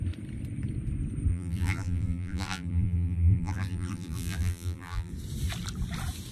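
Shallow water sloshing and splashing as a fishing net is hauled through it by hand, with a few sharper splashes in the second half over a steady low rumble.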